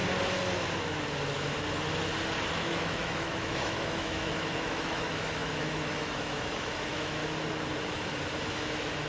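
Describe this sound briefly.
Heavy mining machinery running steadily: an electric mining shovel digging and loading coal into haul trucks, with the trucks' diesel engines running. A few tones shift slightly in pitch.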